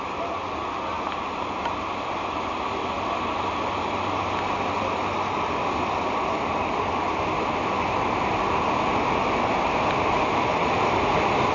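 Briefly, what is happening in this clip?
Electric-locomotive-hauled passenger train approaching and rolling past.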